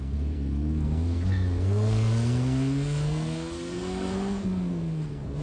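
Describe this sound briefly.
Maruti Esteem's engine revving loud.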